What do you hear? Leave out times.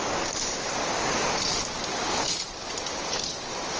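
Undergrowth being cleared by hand: leaves rustling and branches snapping and swishing in irregular strokes.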